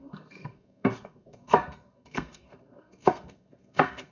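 Cleaver chopping yellow bell pepper on a wooden cutting board: five sharp knocks of the blade striking the board in an even rhythm, starting about a second in.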